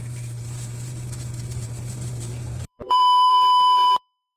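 A low steady hum cuts out about two and a half seconds in. A loud, steady television test-tone beep of about a second follows, the tone that goes with TV colour bars, then it cuts off to silence.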